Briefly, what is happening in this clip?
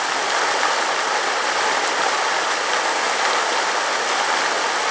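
Steady rushing of splashing water, an even hiss with no breaks.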